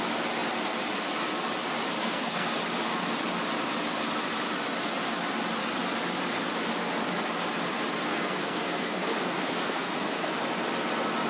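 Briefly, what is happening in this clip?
Heavy-duty wide belt sanding machine line running: a loud, steady mechanical whir with a few faint steady tones in it.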